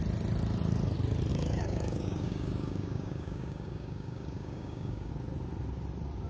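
A motor vehicle's engine running as it passes, loudest about one and a half seconds in, then fading to a steady low rumble.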